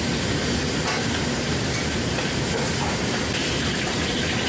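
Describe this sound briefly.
Steady roar of commercial wok burners and the kitchen extraction hood.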